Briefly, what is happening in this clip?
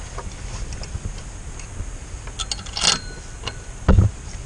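Cordless drill driving screws through a metal strap bracket into a wooden fence rail.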